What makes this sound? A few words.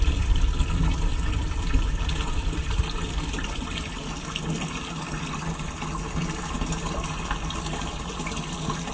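hose water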